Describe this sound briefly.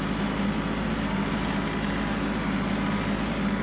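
John Deere 3038E compact tractor's three-cylinder diesel engine running steadily at a constant speed, with no change in pitch or load.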